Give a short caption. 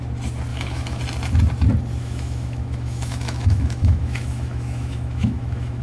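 Handling noise as gloved hands work wet furnace mortar over a wire-wound iron barrel and move it about on a wooden tabletop.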